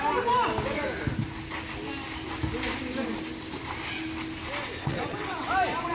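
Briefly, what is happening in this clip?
Volleyball being struck by hand during a rally.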